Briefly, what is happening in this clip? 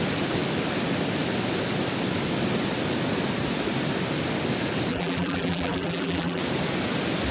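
Heavy whitewater pouring out of a dam's open sluice gates and churning below them: a loud, steady rush of water.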